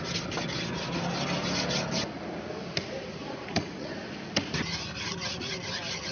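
Hands scraping and rubbing over a wet wooden chopping block in quick repeated strokes, with a few sharp knocks in the middle.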